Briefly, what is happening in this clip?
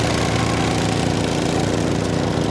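An engine running steadily at a constant speed, with a noisy haze over it.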